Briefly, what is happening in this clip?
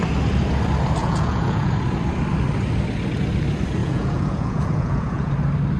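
Street traffic on a wide city road: a steady low rumble of engines and tyres.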